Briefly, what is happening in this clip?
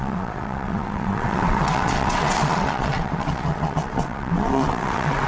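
BMW's engine accelerating hard through the gears, heard from inside the cabin: the revs climb steeply, fall back sharply at each upshift and climb again, several times over.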